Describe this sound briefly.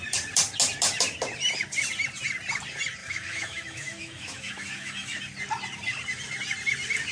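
A flock of ducklings peeping constantly in many overlapping short calls.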